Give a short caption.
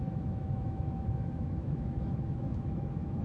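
Shanghai Maglev Transrapid train running at speed, heard from inside the carriage as a steady low rumble, with a faint whine that rises slowly in pitch.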